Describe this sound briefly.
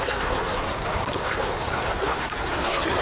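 River water lapping and splashing in small ripples.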